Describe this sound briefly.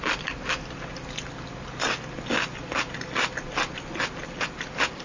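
Close-miked eating sounds.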